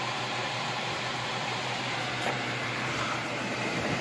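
Steady whir of an electric fan running, with a low steady hum under it and a faint click about two and a half seconds in.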